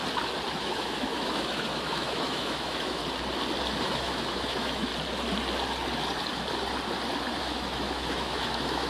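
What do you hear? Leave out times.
Steady flowing water of a small river running past the angler's spot, an even rushing sound that holds unchanged throughout.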